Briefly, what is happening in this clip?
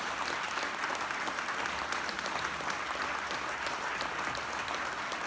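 Crowd applauding: many people clapping together, starting suddenly and holding steady.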